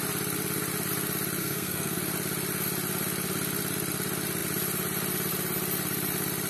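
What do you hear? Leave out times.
Small Robin petrol engine running steadily at an even speed, driving the pepper-washing machine.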